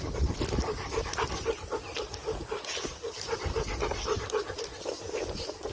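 Large dog panting steadily, about three breaths a second.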